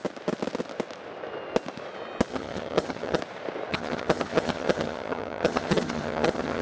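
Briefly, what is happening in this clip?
Fireworks display: a dense run of rapid bangs from bursting shells.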